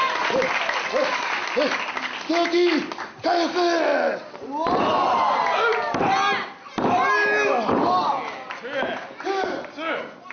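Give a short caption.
Voices shouting and calling out over a wrestling match, with a few sudden heavy thuds of bodies slamming onto the wrestling ring mat.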